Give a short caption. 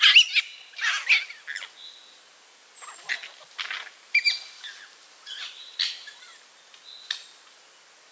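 Red fox cubs squabbling over food, giving sharp high-pitched squeals and chatters in short irregular bursts. The calls come in clusters.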